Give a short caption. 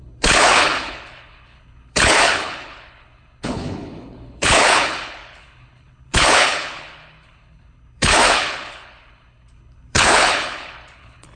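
Suppressed B&T APC9 9mm carbine fired in slow, deliberate single shots.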